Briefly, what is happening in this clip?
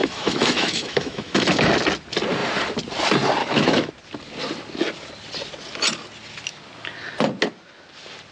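Wrench and steel parts clanking and scraping irregularly while the support bar on a hydraulic cylinder is worked loose.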